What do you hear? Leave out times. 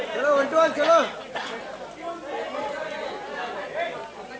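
Several voices talking over one another in a large room, background chatter with no single clear speaker.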